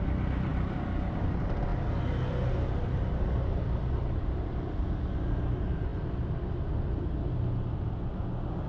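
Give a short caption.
Steady road traffic: motor vehicles running and passing.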